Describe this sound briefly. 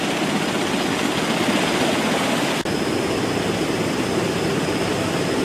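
CV-22 Osprey tiltrotor's engines and proprotors running at close range: a loud, steady, dense noise.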